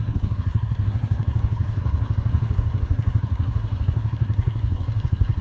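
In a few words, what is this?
ATV engine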